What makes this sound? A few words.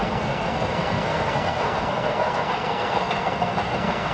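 freight train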